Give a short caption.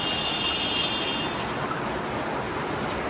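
Street traffic noise with a police SUV driving by, a steady rumble.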